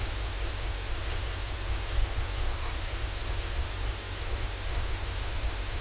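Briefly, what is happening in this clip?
Loud, steady static hiss from the livecam's audio feed, with a low hum underneath, unchanging throughout.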